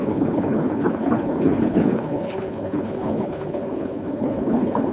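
Running noise inside a moving electric passenger train: a steady rumble of wheels on rail, with a few faint clicks.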